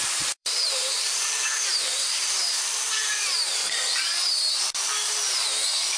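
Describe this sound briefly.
Electric angle grinders fitted with wood-carving cutters, running as they bite into a log. The motor whine keeps dipping and recovering in pitch as the cutter loads up, and the sound breaks off briefly at three edit cuts.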